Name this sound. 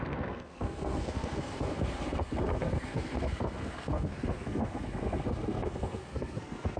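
wind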